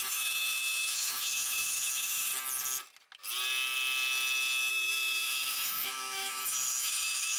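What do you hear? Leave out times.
Electric scroll saw running and cutting through a wooden board, with a steady, even buzz.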